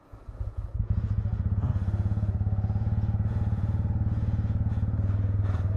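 A motorcycle engine starts about half a second in and settles into a steady, evenly pulsing idle.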